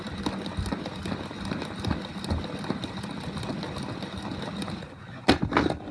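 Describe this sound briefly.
Small electric motors of a BB-8 toy robot whirring steadily with rapid fine clicking as it spins its head.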